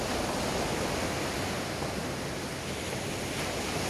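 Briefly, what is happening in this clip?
Surf on a sandy beach: low waves breaking and their foam washing up the sand in a continuous rush.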